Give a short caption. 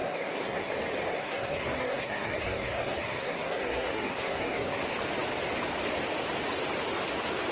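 River water flowing steadily over a shallow cobble riffle.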